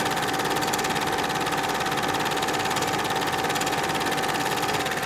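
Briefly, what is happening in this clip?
8 mm film projector running: a steady mechanical whirr with a constant hum-like tone, unchanging throughout.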